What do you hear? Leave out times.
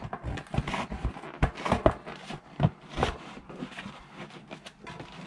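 Hands working a folding mountain-bike tyre's bead over the wheel rim: rubber scuffing against the rim.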